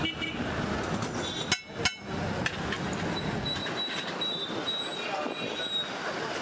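Roadside cooking on a flat iron griddle: a steady din of traffic noise and frying, with two sharp metal clacks of a steel spatula on the griddle about one and a half seconds in.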